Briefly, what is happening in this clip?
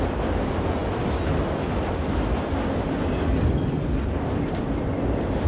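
Freight train of enclosed autorack cars rolling past close by: the wheels and cars make a loud, steady rumble and clatter on the rails.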